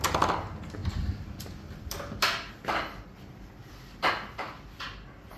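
Irregular footsteps and sharp knocks, about eight of them, spaced unevenly, as someone walks through a doorway into a room. A steady low hum drops away about a second in.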